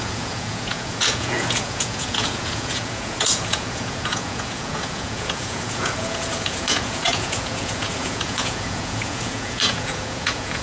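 Sparse, irregular sharp clicks and light metallic taps from tools and metal parts being handled while the new blower motor is fitted into the furnace's blower housing.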